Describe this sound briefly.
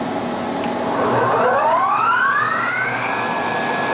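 CNC lathe spindle with a collet chuck, on a 1997 Bridgeport Powerpath 15, over a steady machine hum.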